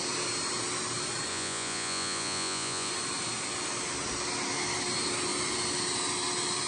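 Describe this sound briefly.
Vacuum cleaner motor running steadily with a whining hum and hiss of air.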